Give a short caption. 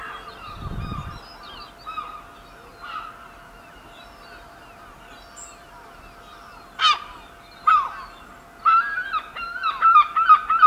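A flock of birds calling in quick repeated series.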